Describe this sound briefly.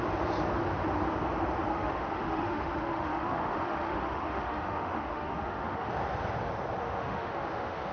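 Heavy M1 motorway traffic: a steady, loud rush of tyre and engine noise from many vehicles passing continuously.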